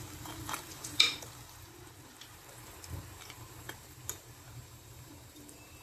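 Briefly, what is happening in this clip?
Hot fried makrout being stirred in honey syrup with a metal utensil: soft wet stirring and scattered light clicks of metal against the dish.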